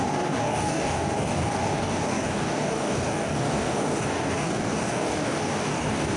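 Steady rushing noise with no distinct events, and a faint hum that fades out about two seconds in.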